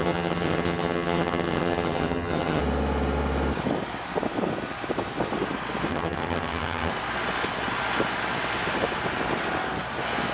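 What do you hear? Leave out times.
Kubota L4701 tractor's four-cylinder diesel engine running steadily under load while skidding a log, heard up close from the tractor.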